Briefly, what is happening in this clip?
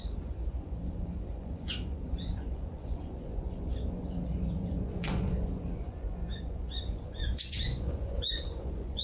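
Eurasian tree sparrows chirping: short separate chirps scattered through.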